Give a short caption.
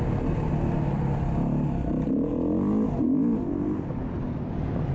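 Beta RS 500 dual-sport motorcycle's single-cylinder four-stroke engine running under way.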